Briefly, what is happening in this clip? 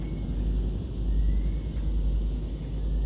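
A loud, steady low rumble.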